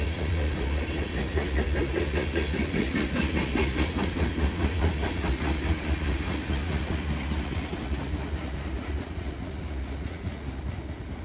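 Freight train of tank cars rolling past, its steel wheels clicking over the rail joints in a steady rhythm over a low rumble. The sound fades gradually in the second half as the end of the train goes by and draws away.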